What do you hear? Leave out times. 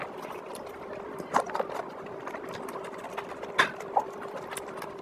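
Close-miked eating of chicken curry and rice by hand: wet chewing and mouth and lip smacks, with many irregular sharp clicks, over a steady faint hum.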